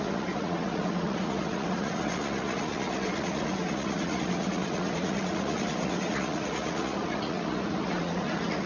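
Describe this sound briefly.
Colored pencil scratching over drawing paper in continuous short shading strokes, over a steady low hum.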